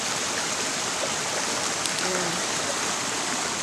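Shallow mountain creek rushing and splashing steadily over boulders and small cascades.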